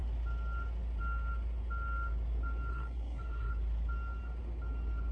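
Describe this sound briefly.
Semi truck's back-up alarm beeping at an even pace while the rig reverses, over a loud, steady low rumble from the truck.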